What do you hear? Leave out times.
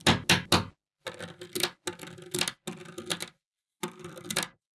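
Small magnetic balls snapping onto a block of magnets: quick clusters of sharp clicks and clacks as rows are pressed into place.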